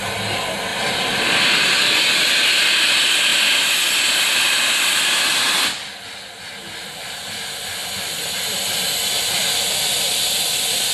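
Rebuilt Bulleid West Country Pacific steam locomotive 34046 Braunton venting steam in a loud, steady hiss while standing. The hiss cuts off suddenly about five and a half seconds in, then builds up again.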